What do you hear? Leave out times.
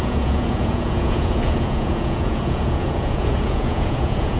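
Scania single-deck bus's diesel engine labouring hard under way, heard from inside the saloon as a loud low drone over road noise.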